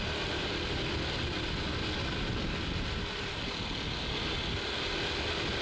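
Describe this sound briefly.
Honda Super Cub C50's small 49 cc four-stroke single-cylinder engine running under way, its pitch rising and falling several times as the throttle is opened and eased off.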